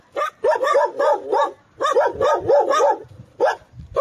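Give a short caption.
Belgian Malinois barking over and over.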